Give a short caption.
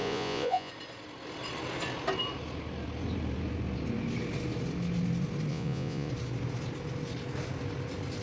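Machinery running steadily with a hum and a few sharp knocks.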